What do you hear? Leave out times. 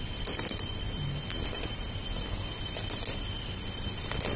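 Sulcata tortoise biting and tearing at grass and leaves: a scatter of soft, irregular crunches and rips.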